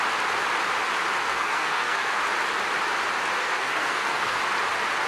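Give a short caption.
A large stadium crowd applauding steadily, a dense, even wash of clapping from many thousands of hands.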